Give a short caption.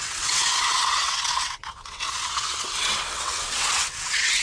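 Steel finishing trowel and edger scraping across the surface of a freshly poured concrete slab. The sound is a run of sweeping strokes, each a rasping hiss, with short pauses between them. This is the troweling stage of hand-finishing the slab.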